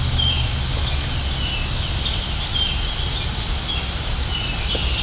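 Small birds chirping repeatedly in short high calls over a steady low hum.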